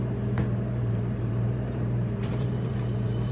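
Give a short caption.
Metal spatulas scraping and spreading ice-cream base on a steel cold plate.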